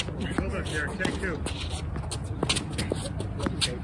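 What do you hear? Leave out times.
Tennis ball struck by rackets and bouncing on a hard court in a doubles rally.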